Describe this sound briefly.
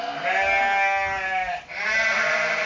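Sheep bleating: two long, pitched bleats one after the other.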